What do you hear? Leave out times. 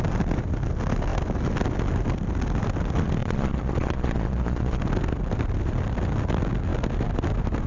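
Steady wind buffeting the microphone of a motorcycle cruising at highway speed, mixed with the bike's engine and tyre noise.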